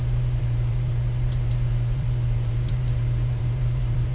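Computer mouse clicked twice, each a quick press-and-release pair, about one and a half seconds in and again about three seconds in, over a steady low electrical hum.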